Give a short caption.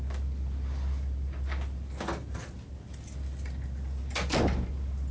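Keys rattling and clicking at a door's lock and lever handle.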